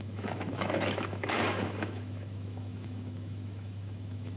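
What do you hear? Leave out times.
A paper sign being crumpled and ripped.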